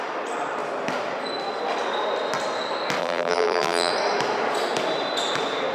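Many voices chattering in a large, echoing indoor sports hall, with scattered sharp knocks of a volleyball being hit and bounced.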